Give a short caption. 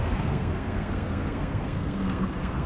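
City road traffic: cars passing with a steady low rumble of engines and tyres.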